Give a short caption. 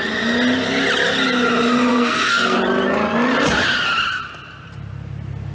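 Sports car drifting in circles on a concrete parking deck: the engine is held at high revs, rising and falling, while the tyres squeal continuously.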